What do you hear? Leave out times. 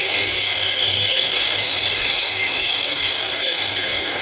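Knife edge, clamped in a jig, ground against a coarse 80-grit wheel on a Tormek-style sharpening machine: a steady grinding hiss whose pitch shifts slowly as the edge is swept across the wheel, grinding a 20° bevel until a burr forms along the edge.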